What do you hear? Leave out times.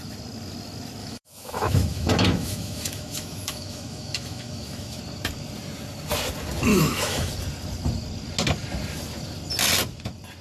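Hand ratchet and 13 mm socket loosening the rear crossmember bolts under a car: scattered single clicks and metal clinks.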